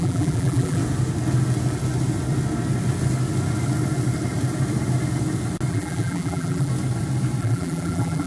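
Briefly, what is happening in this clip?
Steady mechanical hum of a pellet grill's fan running.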